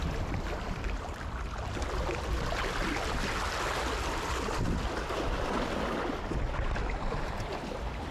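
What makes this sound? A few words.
waves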